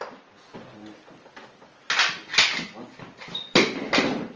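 Skis being handled at a workshop bench: two short noisy clatters or scrapes about two and four seconds in, the second starting with a sharp knock, with a brief high squeak just before it.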